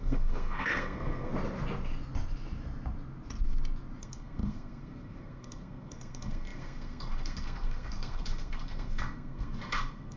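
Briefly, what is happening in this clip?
Intermittent computer keyboard typing and clicks, with a few soft knocks, while a random draw is run on the computer.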